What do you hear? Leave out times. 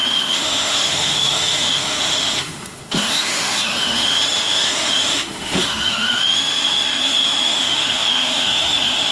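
Electric drive motors and gearbox of a battery-powered ride-on Barbie Jeep toy car running as it drives, a steady high whine that wavers in pitch, broken by several short gaps.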